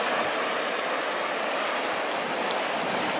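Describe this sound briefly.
Sea waves: a loud steady rush of surf.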